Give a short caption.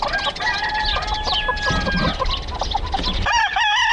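A steady rushing noise gives way to a quieter stretch of faint bird chirps.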